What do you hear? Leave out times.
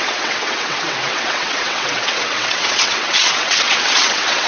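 Steady rush of water from a waterfall and its stream.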